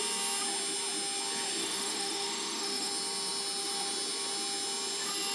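Small 4-axis CNC router carving an olive pit on its rotary axis: the spindle runs with steady high tones, and the axis motors add short tones that start, stop and shift in pitch as the machine makes its moves.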